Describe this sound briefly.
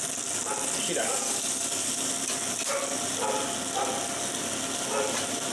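Thick dry-aged beef steaks sizzling steadily on an iron parrilla grate over charcoal embers.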